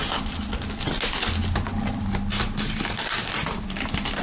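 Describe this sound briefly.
Clear plastic shrink-wrap film crinkling and tearing as it is peeled off a cardboard box by hand, in irregular crackles.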